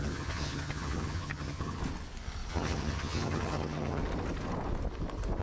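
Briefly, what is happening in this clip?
Wind rushing on the camera microphone as a mountain bike is ridden fast down a dirt trail, with tyre rumble and frequent short clicks and rattles from the bike.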